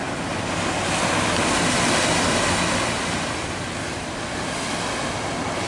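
Ocean surf washing steadily with some wind, swelling about one and a half seconds in and easing off again.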